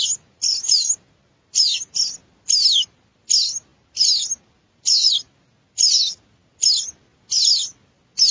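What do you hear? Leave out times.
Songbird nestlings begging in the nest.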